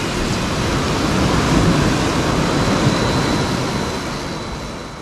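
Waves washing against a rocky shoreline with wind buffeting the microphone, a steady rushing noise that fades out near the end.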